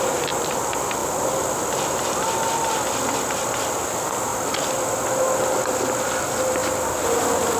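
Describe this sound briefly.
Steady high-pitched trilling of insects in the grass, with a few faint ticks over it.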